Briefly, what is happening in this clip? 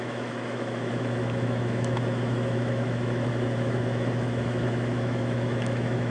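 Rooftop HVAC units running: a steady mechanical hum with a strong low drone and fan noise.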